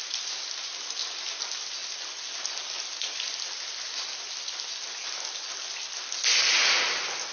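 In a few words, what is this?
air rifle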